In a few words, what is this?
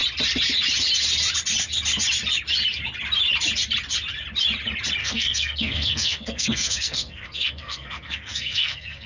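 birds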